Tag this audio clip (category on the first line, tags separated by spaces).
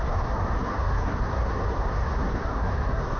Soundscapes > Nature
soundscape meadow phenological-recording alice-holt-forest nature raspberry-pi natural-soundscape field-recording